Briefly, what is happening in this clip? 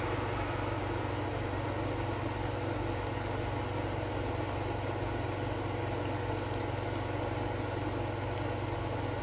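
Steady low mechanical hum of a running motor, even and unchanging, with a few constant tones in it.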